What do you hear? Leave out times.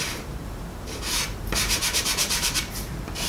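Chalk pastel stick rubbing and scratching across paper in runs of short strokes.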